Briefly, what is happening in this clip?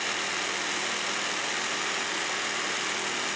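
Electric embroidery machine running steadily as it stitches machine embroidery into fabric, a constant mechanical hum.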